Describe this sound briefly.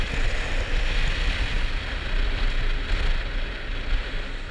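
Yamaha MT-07 motorcycle's parallel-twin engine heard from the rider's seat.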